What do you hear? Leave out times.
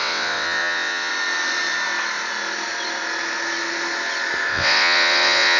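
A machine running steadily, a hiss with a few held whining tones.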